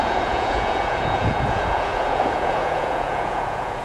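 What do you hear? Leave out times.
Class 66 diesel-hauled freight train, its wagons loaded with long pipes, passing over the level crossing at speed.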